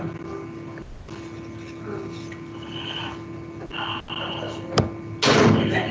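Open microphone on a video call picking up faint room noise and a steady electrical hum. There is a sharp click about four and a half seconds in, then a short, loud burst of noise on the microphone near the end.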